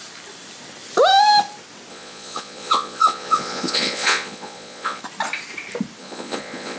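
A poodle puppy gives one short, rising whine about a second in, then faint scratching and scuffling as she digs under a couch after her ball.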